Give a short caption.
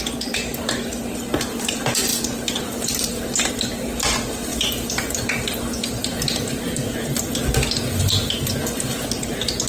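Scattered light taps and clicks of hands and a plastic spoon working at a ceramic bowl of lumpia filling and a cutting board.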